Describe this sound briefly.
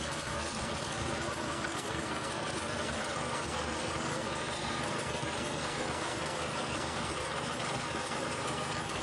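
Plymouth narrow-gauge industrial locomotive's engine running steadily close by.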